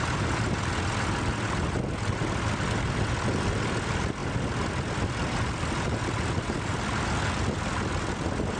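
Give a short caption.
Vintage tractor engines running steadily while ploughing, a low, even drone.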